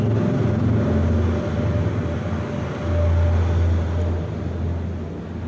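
The last sung note of a Quran recitation over a loudspeaker dies away at the very start, then a low steady rumble of the hall's background noise swells and fades, loudest from about two and a half seconds in.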